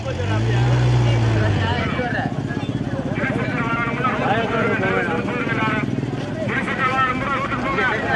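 A motor engine revs up and back down about half a second in, then runs steadily. Over it come the voices and shouts of a crowd of men.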